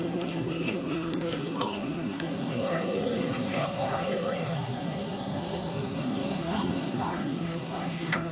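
Volvo excavator's diesel engine running steadily close by, a constant hum under the whole stretch.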